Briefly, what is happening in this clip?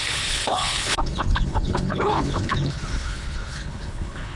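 Chickens clucking in short calls.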